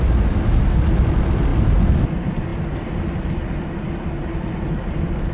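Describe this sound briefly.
Wind rumbling on the microphone of a trike-mounted camera, over the steady tyre and road noise of a recumbent trike rolling along a paved cycle path.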